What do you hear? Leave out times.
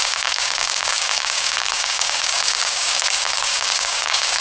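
Steady patter of raindrops on foliage: a dense, even crackle of small ticks with no rhythm.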